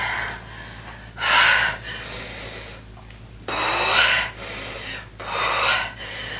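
A woman breathing hard while exercising, with three loud gasping breaths about two seconds apart, in time with her dumbbell lateral raises.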